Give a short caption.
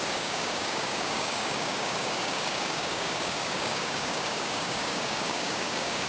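Mountain river rushing: a steady, unbroken roar of fast-flowing water.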